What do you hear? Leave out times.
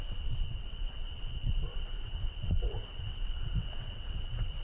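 Crickets keep up a steady high chorus. Irregular low thumps run underneath it.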